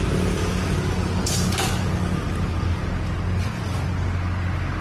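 A steady low motor hum, with two short clicks about one and a half seconds in and another sharp click near the end.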